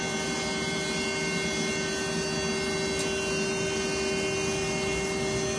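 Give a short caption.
Haas ST10Y CNC lathe running under power: a steady hum with a constant mid-pitched whine and fainter higher tones, unchanging throughout.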